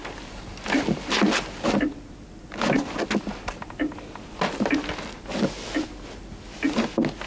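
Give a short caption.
Irregular footsteps and knocks on a wooden floor, with small clicks and clatter of objects being handled.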